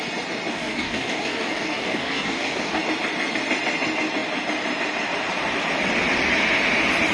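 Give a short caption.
Container freight train rolling past, its flatcar wheels clacking over rail joints with a steady rumble.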